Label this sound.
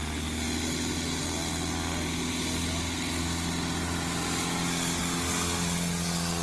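model airplane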